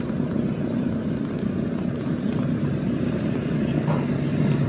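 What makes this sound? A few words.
engine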